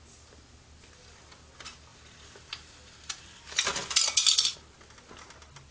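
Plastic bag and paper trash crinkling and rustling for about a second as they tumble down at the rear of a Lego Technic garbage truck model, about three and a half seconds in, with a few light clicks before it.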